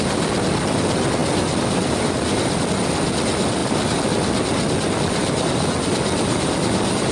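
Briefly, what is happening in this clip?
Steady, even aircraft engine and airflow noise, as heard from an aircraft in flight.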